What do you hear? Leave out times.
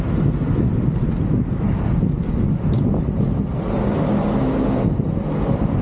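Road traffic noise and wind rushing over the microphone of a camera on a moving bicycle, with a vehicle horn honking.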